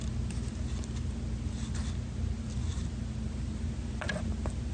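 Small plastic toys handled on a wooden tabletop: a few faint ticks and one sharper tap about four seconds in, over a steady low hum.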